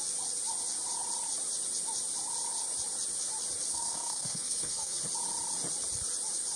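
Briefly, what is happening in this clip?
A steady high-pitched chorus of insects.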